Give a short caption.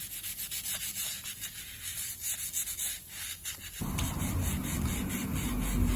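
Wet sponge scrubbing a titanium coin holder by hand, a run of quick rubbing strokes on the metal with a few small knocks.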